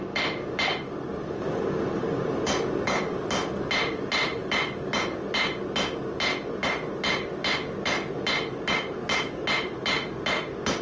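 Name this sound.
hammer on anvil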